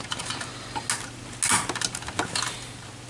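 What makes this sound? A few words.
cable handling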